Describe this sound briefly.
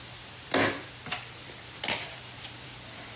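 Scattered light knocks, taps and clicks of things being handled on a work table.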